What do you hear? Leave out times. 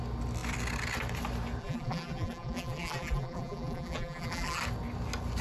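Small scissors snipping through a sheet of bond paper in a series of irregular cuts, with the paper rustling as it is handled and a couple of sharper clicks of the blades.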